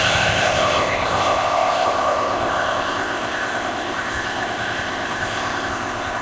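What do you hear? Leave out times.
Ferrari engines idling and running at low speed. The main source is a Ferrari 360 Modena's V8 as the car creeps along.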